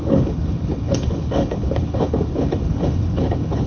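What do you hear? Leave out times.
Light, scattered clicks and taps of a hand screwdriver backing out the screws of an old switch cover plate and lifting the plate off the box.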